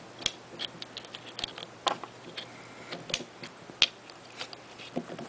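Small sharp metal clicks and light scrapes, irregular and several a second, from an Allen key turning and shifting in a grip screw on a Proto SLG UL paintball marker's plastic frame.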